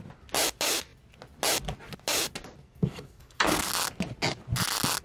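Duct tape being pulled off the roll in a string of short rasping rips and pressed down onto cardboard boxes, about seven pulls with a longer one about two-thirds of the way through.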